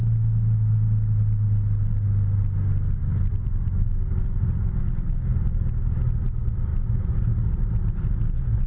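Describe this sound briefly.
Ducati motorcycle engine running at road speed, heard from the rider's seat with wind noise.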